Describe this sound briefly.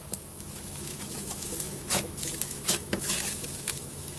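Butter slime being pressed and kneaded by hand into instant snow to turn it into cloud slime: irregular crunching and crackling with many small sharp clicks and pops. A faint steady low hum lies underneath.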